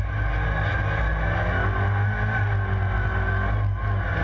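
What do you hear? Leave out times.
Rallycross car's engine at race pace, heard from inside the cabin: the revs climb and drop again and again through gear changes and corners over a constant low drone.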